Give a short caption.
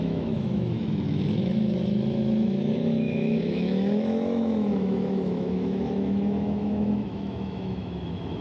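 Road traffic with motorcade vehicles driving past, engines running and accelerating.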